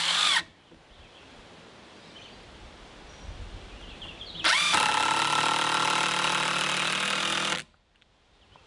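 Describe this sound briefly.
Ridgid 18V cordless impact driver driving long screws into two-by lumber: a few quick trigger bursts to start the screw.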